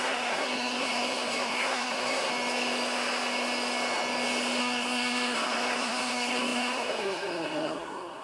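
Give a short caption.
Handheld electric air blower running steadily at full speed, a motor whine over rushing air, blowing dust out of an opened voltage stabilizer.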